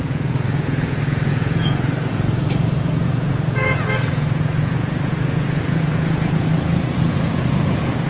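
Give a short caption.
Steady low rumble of road traffic.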